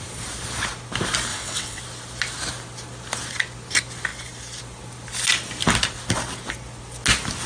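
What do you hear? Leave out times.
Hands handling the cardboard box, paper inserts and accessories of a new iPhone 7: light rustling and scattered taps and clicks.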